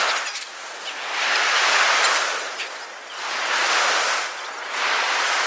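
Ocean surf breaking and washing up a pebble beach, swelling and fading in slow surges about every two seconds.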